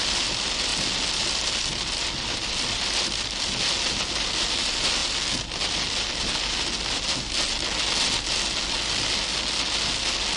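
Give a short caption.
Heavy rain beating on a car's windshield and roof, heard from inside the cabin: a dense, steady rush of fine pattering.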